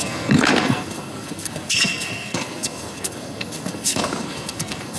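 Tennis rally: a series of sharp ball strikes off rackets and ball bounces, one every second or two, the loudest about half a second in. A brief squeak comes about two seconds in.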